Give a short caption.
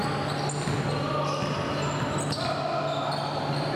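Basketball game sounds on a hardwood gym floor: the ball bouncing, sneakers squeaking in short high chirps, and players' voices, over a steady low hum in the big hall.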